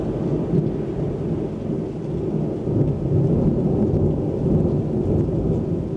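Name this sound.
thunder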